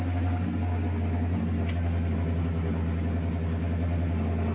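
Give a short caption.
Rally car engine idling steadily at close range.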